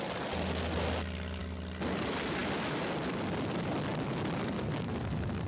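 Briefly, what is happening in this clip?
Steady rush of wind and engine noise in the open cockpit of a de Havilland Tiger Moth biplane in flight.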